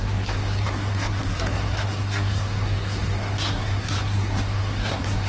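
Chef's knife cutting down through a whole head of green cabbage on a wooden board: short crisp cracks of the leaves splitting, about eight scattered irregularly, over a steady low hum.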